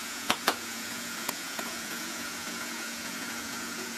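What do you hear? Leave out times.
Steady fan-like hiss and low electrical hum from a phone-repair workbench's running equipment.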